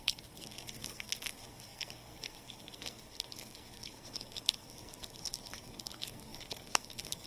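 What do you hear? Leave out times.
Small dog chewing a tough chicken jerky treat: faint, irregular crunchy clicks of its teeth on the jerky.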